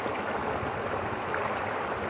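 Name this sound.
flowing water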